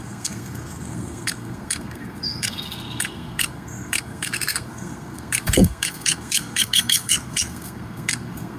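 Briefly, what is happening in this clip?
Downy woodpeckers, an adult male and its fledgling: many sharp short ticks at irregular spacing.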